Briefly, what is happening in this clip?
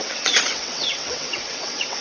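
A brood of young poultry peeping: many short, high, falling peeps in quick succession, over a steady high buzz of insects.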